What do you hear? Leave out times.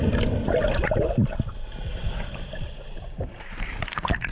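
Underwater clicks and bubbling as a spearfisher swims near the surface.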